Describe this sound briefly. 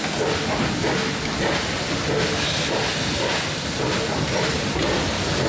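Bulleid West Country class steam locomotive: a steady hiss of steam.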